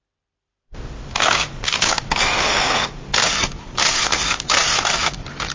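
Vintage camera being wound: sharp mechanical clicks with short stretches of steady winding noise between them, starting about half a second in.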